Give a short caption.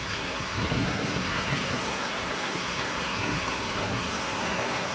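Fire engines' diesel engines running, a continuous rough rumble, with indistinct voices in the background.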